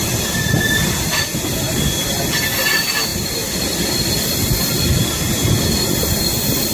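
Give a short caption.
Running noise of an Indian Railways express train, the 12530 Lucknow–Patliputra Superfast Express, moving at speed: a continuous rumble of wheels on the rails with irregular low knocks.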